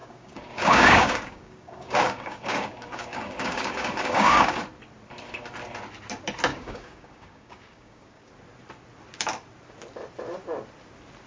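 Electric sewing machine stitching a seam in several short bursts with pauses between, the longest about a second and a half. A click and a few brief quieter sounds come near the end.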